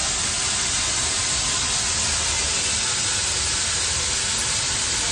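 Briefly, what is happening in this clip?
Steam iron fed by a 22-litre stainless-steel electric steam boiler, releasing a continuous jet of steam from its soleplate at full pressure.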